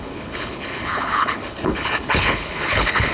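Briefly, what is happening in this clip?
Paperback books handled: pages and covers rustling as a book is opened and leafed through, with several light knocks of a book against the table.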